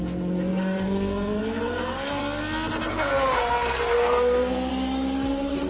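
Four-cylinder car engine held at high revs as the car speeds past, its pitch climbing and then dropping sharply as it goes by about three seconds in.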